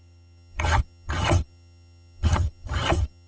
radio dial sounds for a button pack